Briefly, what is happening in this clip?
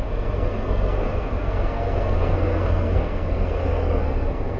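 BMW F700GS motorcycle's parallel-twin engine running at low town speed, heard over a steady rumble of wind and road noise.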